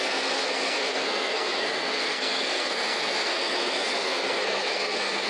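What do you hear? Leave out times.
SPP QHH80 high-head pump set running steadily at 2000 rpm, an even mechanical drone. It grows a little louder.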